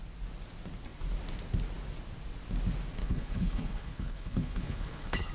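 Soft knocks and faint clicks of hands pressing and flattening a ball of Sculpey polymer clay against a desktop, with a brief squeak near the end.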